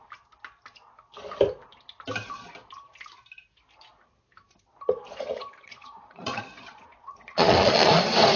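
A silicone spatula working through soybean milk in a plastic basin: faint splashes, liquid sloshing and light clicks against the basin. Near the end a much louder, steady sound starts abruptly.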